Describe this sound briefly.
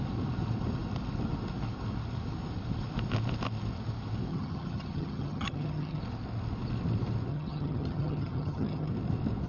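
Steady low rumble of a bicycle rolling along a paved path, picked up by a handlebar-mounted GoPro Hero 2.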